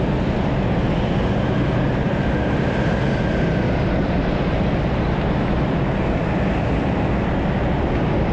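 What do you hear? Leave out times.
Rimo 13 hp rental kart's engine running.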